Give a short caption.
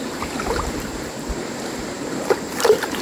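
Shallow stream water sloshing and splashing softly.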